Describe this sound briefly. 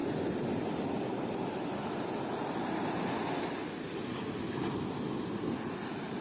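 Sea surf breaking and washing up a sandy beach: a steady rushing wash that swells and eases in slow waves.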